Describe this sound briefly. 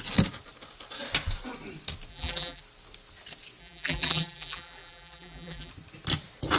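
Irregular handling noises: clicks, knocks and rustles as gloved hands move preserved heart specimens and instruments about on a tray.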